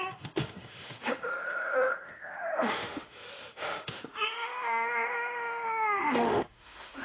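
A man straining and groaning as he tugs at a stuck window sash, with knocks and rattles from the window. About halfway through comes a long, high, strained groan that slides down and breaks off near the end.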